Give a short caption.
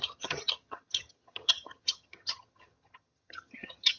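Close-miked chewing of fried rice eaten by hand: a steady run of wet mouth clicks and smacks.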